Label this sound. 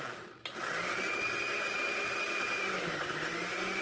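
blender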